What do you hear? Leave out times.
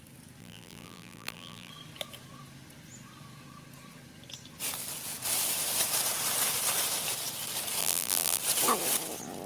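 Kittens and a macaque eating fish scraps, with faint scattered clicks of chewing over low background noise.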